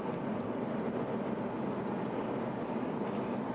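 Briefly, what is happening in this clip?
Steady rush of airliner cabin noise inside an Airbus A350-900 in cruise, with a few light clicks of a metal spoon against a dish.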